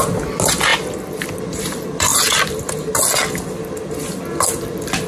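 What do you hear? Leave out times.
Utensil clinking and tapping against a bowl in irregular sharp knocks while raw shrimp are mixed with seasoning.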